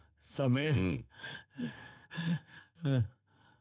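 A man's voice in short bursts of film dialogue, with a long sound whose pitch wavers up and down about half a second in, like a sigh or groan, then a few brief phrases.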